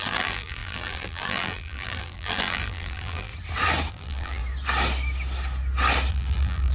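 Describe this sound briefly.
Hand scythe mowing tall grass.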